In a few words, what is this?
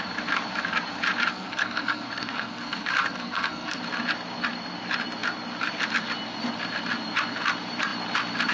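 Rubik's Cube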